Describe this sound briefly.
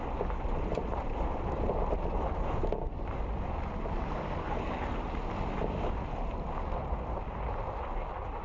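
Toyota Land Cruiser FJ80 driving off-road over dirt and sand, engine and tyre rumble mixed with heavy wind buffeting on the hood-mounted camera's microphone.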